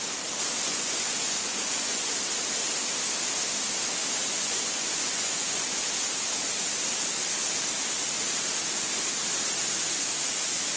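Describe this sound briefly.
Waterfall's steady, loud rush of falling water.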